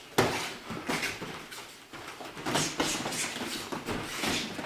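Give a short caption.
Boxing gloves and bare feet during light Muay Thai sparring on floor mats: a series of thuds and slaps from punches, kicks and footwork.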